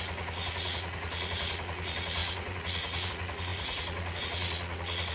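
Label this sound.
hand saw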